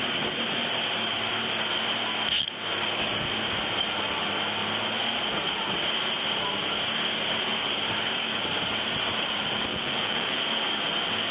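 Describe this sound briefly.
A vehicle's engine running, with tyre and body noise from a rough gravel track, heard from inside the vehicle.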